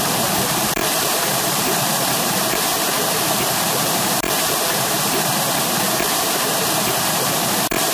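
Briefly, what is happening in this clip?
Loud, steady rushing noise like static.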